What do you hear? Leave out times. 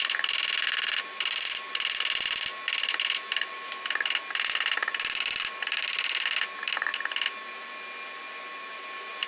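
Rapid light taps of a small ball-peen hammer on gasket paper laid over a metal engine part, cutting the gasket out by beating the paper through against the metal's edges.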